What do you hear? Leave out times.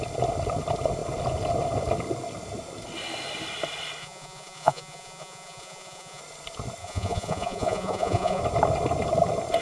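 Scuba diver breathing through a regulator underwater.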